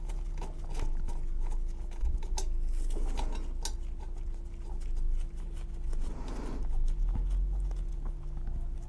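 Gloved hands handling brass hose fittings and the valve on a refrigerant recovery tank: scattered light clicks and rustles, with one dull thump about one and a half seconds in. A faint steady hum runs underneath.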